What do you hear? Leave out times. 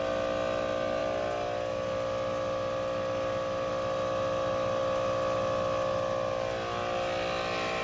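ARB CKMTA12 12-volt twin-motor air compressor running steadily, pumping up a 285/75R16 tire from about 10 psi.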